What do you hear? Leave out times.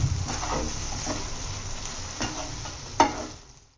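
Spatula stirring and scraping mushrooms and spice masala around a non-stick frying pan over a light sizzle.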